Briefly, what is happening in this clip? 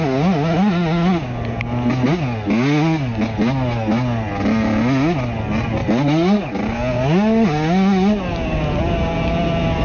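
2003 Yamaha YZ125's two-stroke single-cylinder engine ridden hard on a dirt motocross track.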